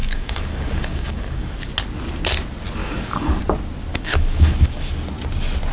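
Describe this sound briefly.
Washi tape pulled off its roll and torn.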